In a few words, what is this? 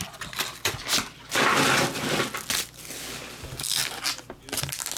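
foil wrapper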